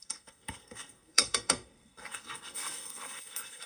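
A utensil clicking and scraping against a non-stick saucepan as a flour roux is stirred into a paste with chicken stock, with a quick cluster of louder clacks about one and a half seconds in, then a soft steady hiss from the hot pan.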